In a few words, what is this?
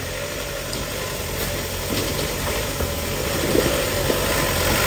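car engine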